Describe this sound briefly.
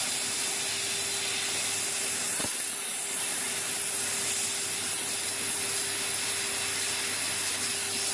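Fiber laser cutting machine cutting sheet metal.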